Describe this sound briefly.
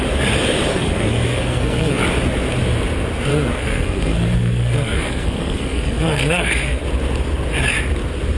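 Wind buffeting a chest-mounted action-camera microphone on a running jogger.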